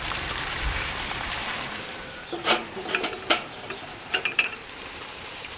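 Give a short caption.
Lamb and chestnuts frying in a wide pan with a steady sizzle. A utensil knocks and scrapes against the pan now and then while the food is stirred.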